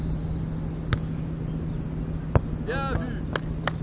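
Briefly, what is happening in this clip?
A beach volleyball rally.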